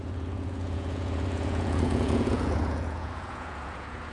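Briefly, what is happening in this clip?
A motor vehicle passes by.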